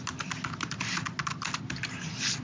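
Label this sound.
keyboard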